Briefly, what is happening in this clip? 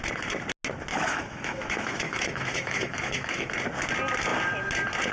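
Rapid, irregular clicking and scraping from a drain inspection camera's push rod and head being fed along a sewer pipe.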